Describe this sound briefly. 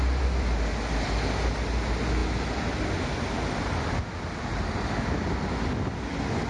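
Steady rushing noise with a heavy low rumble: wind buffeting a phone microphone over city street traffic.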